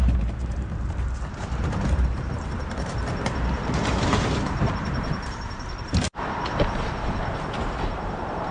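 A plastic kayak knocking and scraping against a chain-link fence as it is lifted over and lowered to the ground: a sharp knock just after the start, then low rumbling and scattered knocks. City traffic noise runs under it.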